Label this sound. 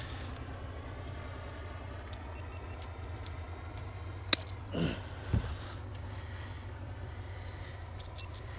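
boat engine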